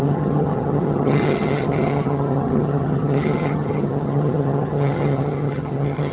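A man gagged with tape breathing heavily through his nose, about four hissing breaths spaced a second or two apart, over a steady low drone.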